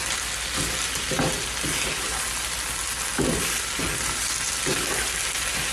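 Fried vegetable Manchurian balls sizzling in a pan of thickened sauce while they are stirred. A spoon scrapes and tosses them about once a second over a steady sizzle, as the sauce is worked into a coating on the balls.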